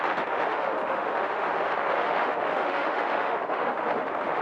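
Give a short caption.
Steady wind noise on the microphone aboard a small sailboat under sail.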